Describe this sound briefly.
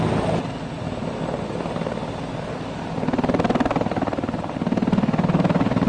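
Military helicopter noise: rotor and engine noise heard from inside the cabin.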